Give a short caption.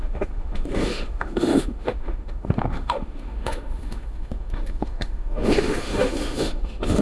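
Close-miked eating sounds: wet chewing and mouth smacks on spoonfuls of sauce-mixed rice, with a wooden spoon working the rice in a brass bowl. The sounds come in irregular bursts with small clicks between them.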